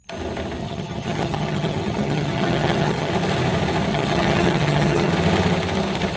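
Power drill running a step drill bit through the thin aluminum frame of a storage-compartment door, enlarging a 5/16-inch hole to the bit's third step. The drill starts abruptly just after the beginning and runs steadily under load, cutting metal.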